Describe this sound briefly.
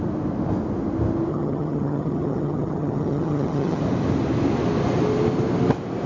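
JR East 115 series electric multiple unit moving along a station platform: a steady rumble.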